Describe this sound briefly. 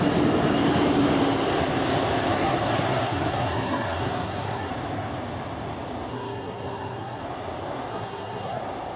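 Electric trains running past: an 813 series electric multiple unit's running noise fades away, and after a quieter stretch a long 415 series electric train approaches and passes close. The passing brings wheel clatter on the rails and a steady low hum.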